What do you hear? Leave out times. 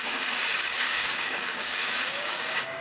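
Electric arc welding on the kiln's steel frame.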